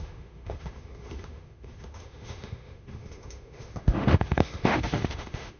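Muffled footsteps climbing carpeted stairs, soft thuds roughly every half second, then a louder burst of rustling about three and a half seconds in.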